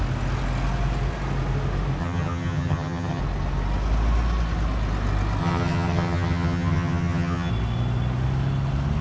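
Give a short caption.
New Holland tractors' diesel engines running as the tractors drive past one after another, the engine pitch rising and falling as each one goes by.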